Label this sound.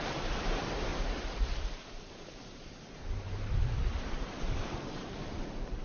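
ocean waves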